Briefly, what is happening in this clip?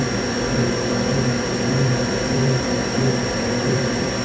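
Compaq Portable computer starting up.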